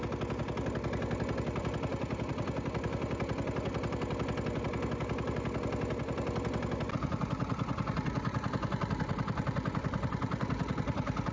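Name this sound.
boat engine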